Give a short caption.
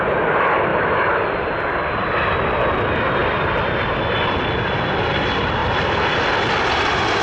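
Airbus A330-300 jet airliner landing, its engines running loud with a thin high whine that slowly falls in pitch.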